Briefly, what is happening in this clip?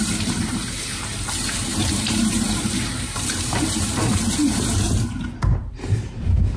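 Bathroom sink faucet running steadily while someone washes their face.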